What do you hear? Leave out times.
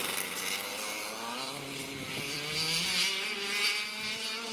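Racing kart engine running on track, its pitch falling and rising several times as the kart slows for the corners and accelerates out of them.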